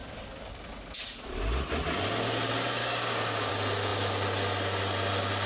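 Mitsubishi Fuso 6x4 truck's diesel engine working under a heavy load. It runs low at first; after a sharp click about a second in, it revs up and holds a loud, steady drone, pulling hard on the laden truck with black smoke pouring from the exhaust.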